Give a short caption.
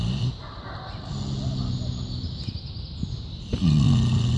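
Pot-bellied pig snoring in its sleep.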